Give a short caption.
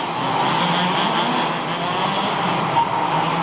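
Several 1:5-scale HPI Baja RC buggies with small two-stroke petrol engines running at once, their engine notes overlapping and wavering in pitch as they race.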